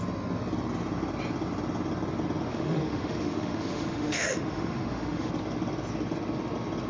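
Steady background hum, with one short, sharp sound about four and a half seconds in.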